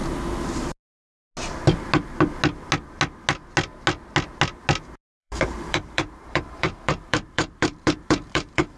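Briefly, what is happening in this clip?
A small wood chisel struck by a mallet, chopping into a clamped wooden block.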